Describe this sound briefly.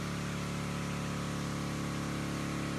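Motorcycle engine running steadily on a dyno while a Power Commander V auto-tunes its fuel map.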